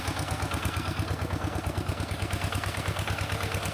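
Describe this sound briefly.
Tractor engine running steadily with a fast, even beat.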